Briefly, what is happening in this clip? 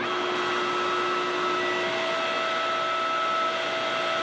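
Hydraulic press's pump motor running with a steady whine while pressing a silver blank into an impression die.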